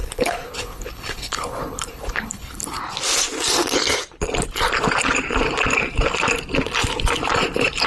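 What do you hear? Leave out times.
Close-miked chewing of oven-grilled red sea bream flesh: wet mouth sounds and many sharp little clicks.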